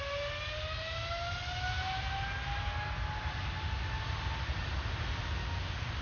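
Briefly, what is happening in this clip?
Boeing 777's twin GE90 turbofan engines spooling up to takeoff thrust.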